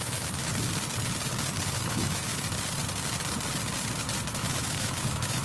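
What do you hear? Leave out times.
Black Cat Close Encounters fountain firework spraying sparks: a continuous loud hiss with crackling.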